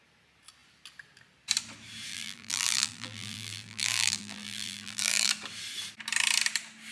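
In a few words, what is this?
ratchet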